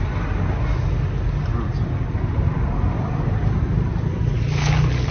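Silk crêpe de Chine fabric rustling as it is handled and unfolded, loudest near the end, over a steady low rumble.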